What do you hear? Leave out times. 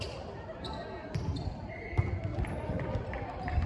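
Indoor volleyball rally in a sports hall: the ball is struck and thuds repeatedly, sneakers squeak briefly on the wooden court, and players call out, all echoing in the hall.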